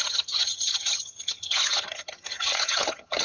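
Foil-lined wrapper of a 2024 Topps Series 1 hobby pack being torn open by hand: a run of irregular crackling rips and crinkles that stops about three seconds in.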